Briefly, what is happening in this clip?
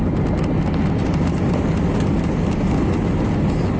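Jet airliner cabin noise on the ground after landing.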